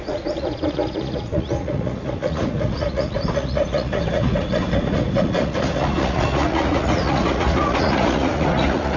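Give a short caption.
Narrow-gauge steam train running past, its wheels clicking steadily over the rail joints and growing louder as it nears.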